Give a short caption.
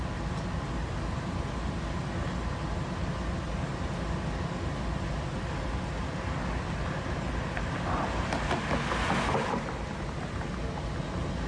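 Diesel-electric freight locomotive idling at a standstill, a steady low engine hum with several fixed tones.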